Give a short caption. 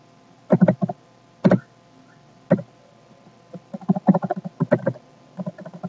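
Typing on a computer keyboard: muffled keystrokes in irregular clusters, with a few sharper single clicks.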